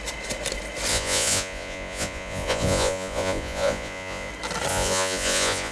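Plastic sleeve and paper packing crinkling and rustling as a baseball bat is slid out of its shipping tube, with scattered light knocks. The loudest rustle comes about one and a half seconds in.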